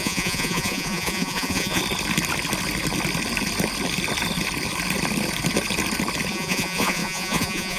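Water streaming from a hose pipe and splashing steadily into a pond.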